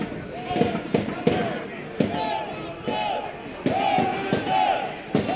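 Football supporters chanting in the stands, with a drum beating along about once or twice a second.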